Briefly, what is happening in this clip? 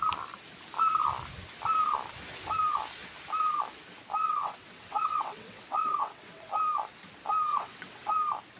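Zebra dove (perkutut) cooing.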